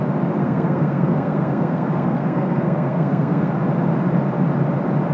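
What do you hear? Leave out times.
Steady cabin drone of a Boeing 737-800 in cruise, heard from a window seat: an even rushing noise that holds constant with no change in pitch or level.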